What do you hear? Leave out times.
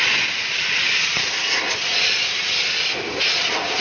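High-pressure washer jet hissing as it sprays a motorcycle's wheel, exhaust and engine, rinsing off the cleaner.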